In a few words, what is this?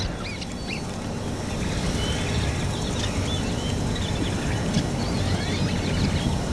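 bird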